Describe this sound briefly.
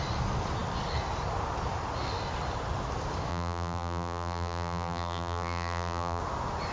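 Scattered short, high animal calls over a steady outdoor hiss.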